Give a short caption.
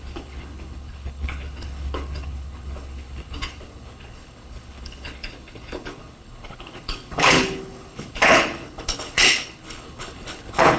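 Hand ratchet wrench and small steel hardware clicking as the bolts of a motorcycle exhaust bracket are run in and snugged.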